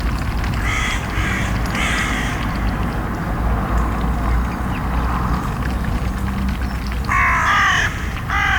Rue de la Fontaine Saint-Clair, Plesse, France - Juveline swans lapping
Juveline swans lapping water in the canal. Crow calls. Distant traffic and walkers voices.
Des cygnes juvéniles lapent la surface de l’eau. Cris de corbeaux. Bruit de trafic lointain et voix de promeneurs